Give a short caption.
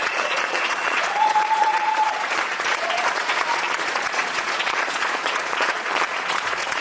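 Live audience applauding steadily, a dense crackle of many hands clapping.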